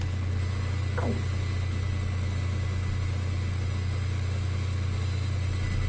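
Steady low electrical hum in the recording, with a faint short falling tone about half a second in.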